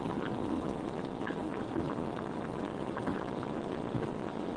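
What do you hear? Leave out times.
Nikujaga broth simmering and bubbling in a stainless saucepan on an induction hob, over a steady hum.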